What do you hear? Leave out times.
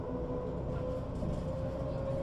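MAN NG 313 articulated city bus under way.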